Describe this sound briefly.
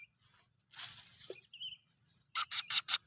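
Outdoor bird calls: a few short high chirps.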